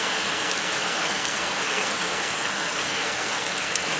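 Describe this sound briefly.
A heavy downpour falling onto a wet, puddled farmyard: a steady rushing hiss with scattered sharp drop ticks.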